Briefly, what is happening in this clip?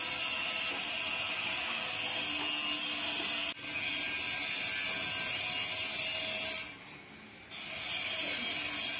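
Petrol-engine-driven wood grinder running, its belt-driven rotor grinding wood into sawdust with a loud, steady, hissing mechanical noise.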